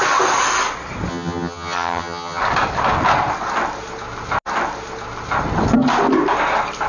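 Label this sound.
drain jetter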